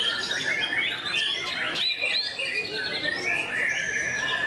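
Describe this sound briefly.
Several white-rumped shamas (murai batu) singing at once: a dense, continuous chorus of many short overlapping whistled notes.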